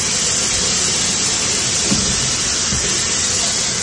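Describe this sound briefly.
A steady, even hiss, with a few light knocks standing out now and then.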